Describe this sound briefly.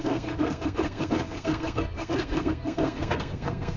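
A hand scraper rasping in repeated quick strokes over a car's cowl panel, scraping off old weatherstrip adhesive and seal residue softened with adhesive remover.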